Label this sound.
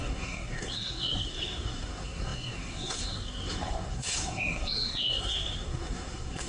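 bird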